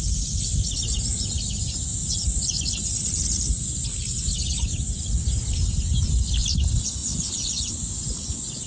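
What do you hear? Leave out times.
Outdoor ambience: a low, uneven rumble of wind on the microphone, with quick high-pitched chirps of insects and birds above it.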